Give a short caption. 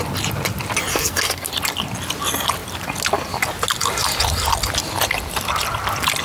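Close-up eating sounds from people chewing mouthfuls of tteokbokki rice cakes and fried snacks: a steady run of irregular smacking and short clicky mouth sounds.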